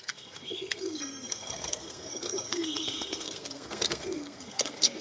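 A flock of domestic pigeons cooing, many birds' low rolling coos overlapping one another, with scattered short clicks among them.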